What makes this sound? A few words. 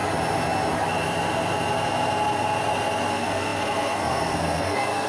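machine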